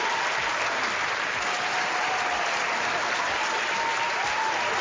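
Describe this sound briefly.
A large audience applauding steadily, a dense even clatter of many hands.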